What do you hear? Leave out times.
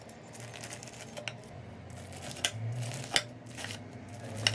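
Hands squeezing and pulling apart slime.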